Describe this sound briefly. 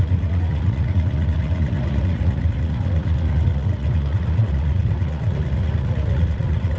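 Drag race car engines.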